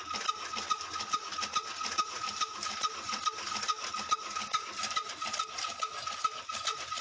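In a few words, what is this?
diesel engine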